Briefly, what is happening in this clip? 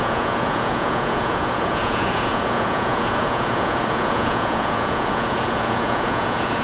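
A Sky Cruiser radio-controlled plane in flight, heard from its onboard camera: a steady rush of wind over the microphone with the motor and propeller whining at an even pitch.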